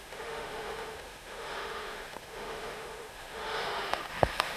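A person breathing in and out, faint, in repeated soft breaths, with a few sharp clicks near the end.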